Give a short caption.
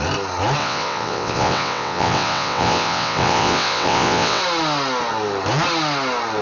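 Two-stroke chainsaw running with its muffler pipe cut short just past the hot spot. It idles, is revved up and down in a series of quick throttle blips.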